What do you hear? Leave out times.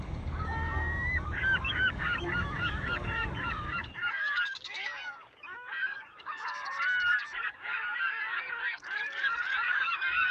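A flock of gulls squawking, with many short overlapping calls.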